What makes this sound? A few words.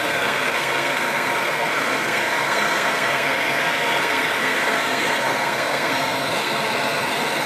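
gas torch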